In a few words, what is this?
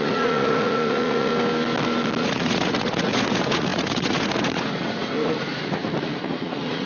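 auto-rickshaw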